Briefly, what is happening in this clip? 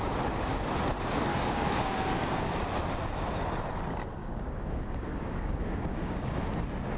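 Wind rushing over the microphone of a camera held out on a pole during a tandem paraglider flight: a loud, steady buffeting noise that eases a little at times.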